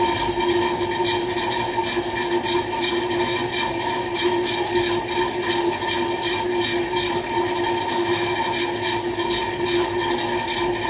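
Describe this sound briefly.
A thin stream of water running from a bathtub tap while a cat laps at it, giving quick irregular wet ticks over a steady hum.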